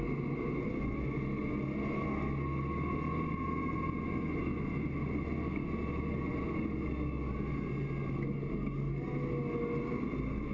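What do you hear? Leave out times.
Massey Ferguson 1758 garden tractor's engine running steadily as the tractor pushes snow with its front plow blade, heard from inside the tractor's cab.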